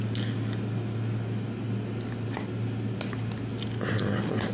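Trading cards handled in a stack: a few soft clicks and, near the end, a brief brushing rustle as a card is slid off the top, over a steady low hum.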